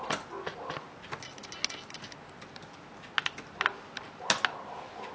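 Laptop keyboard typing: irregular key clicks, some in quick runs, with the sharpest strikes about four and a half seconds in.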